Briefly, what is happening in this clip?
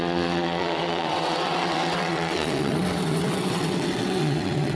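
Speedway motorcycles' 500 cc single-cylinder engines racing on a dirt track, loud and continuous, their pitch rising and falling as the riders accelerate down the straights and back off into the bends.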